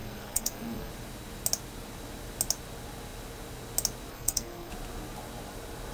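Six sharp, separate clicks of a computer mouse and keyboard at irregular spacing, over a steady low electrical hum.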